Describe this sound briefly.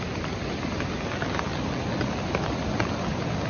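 Steady hiss of water.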